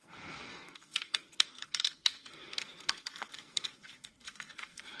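A soft rustle, then a run of irregular light clicks and taps from hand tools and small parts being handled.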